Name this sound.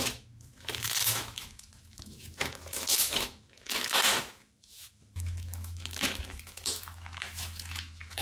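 slime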